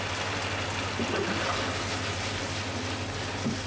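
Beef and onions sizzling in a frying pan of simmering sauce: a steady hiss with a few faint crackles.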